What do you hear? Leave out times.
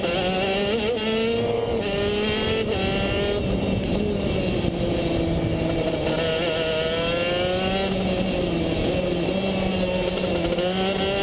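Racing kart's two-stroke engine heard onboard at racing speed, revving up in pitch along the straights and dropping away under braking for the corners, several times over.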